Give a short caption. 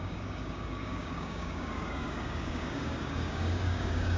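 Alstom Citadis low-floor tram passing close by: a steady rumble of wheels on rails with a motor whine.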